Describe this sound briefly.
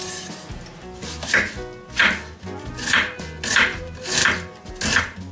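Kitchen knife thinly slicing an onion on a wooden cutting board.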